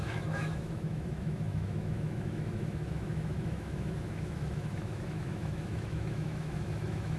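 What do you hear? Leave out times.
Spiced curry gravy bubbling in a kadai as it comes to the boil, over a steady low hum.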